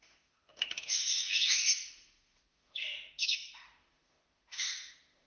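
Budgerigar giving harsh chirps and squawks: one loud, drawn-out call about half a second in, then three shorter calls.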